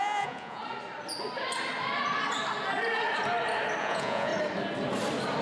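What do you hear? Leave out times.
A basketball bouncing on a hardwood gym floor during play, under the steady chatter and calls of spectators and players in a large gymnasium.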